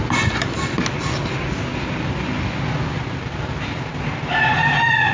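A rooster crowing: one drawn-out call lasting about a second and a half near the end. Before it, a few light clicks of a utensil against the steel mixing bowl.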